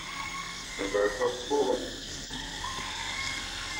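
An elderly monk's voice speaks a few words through a microphone, with long pauses, over steady hiss from an old tape recording. The sound cuts out for an instant midway.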